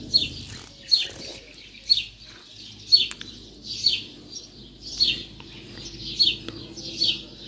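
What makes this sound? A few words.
bird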